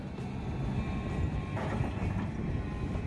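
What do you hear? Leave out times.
Hyundai crawler excavator's diesel engine running steadily under load while its bucket digs into a pile of crushed stone. Rocks grind and clatter against the steel bucket in three short bursts.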